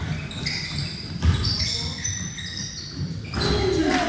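Basketball bouncing on a gym's hardwood court, with a couple of heavy thumps, high squeaks of sneakers on the floor, and voices in the echoing hall.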